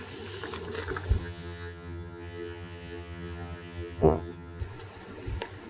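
Root beer and sliced onions boiling in a pan with bratwurst, a faint steady bubbling hiss. Metal tongs click against the pan a few times as the sausages are turned, the sharpest click about four seconds in.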